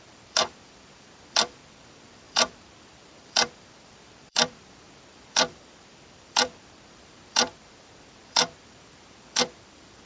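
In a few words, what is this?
clock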